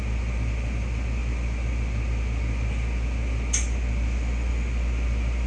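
Steady low hum and whir of a stationary BEC819 DENCHA battery-electric train's onboard equipment while it waits at a station, with one sharp click about three and a half seconds in.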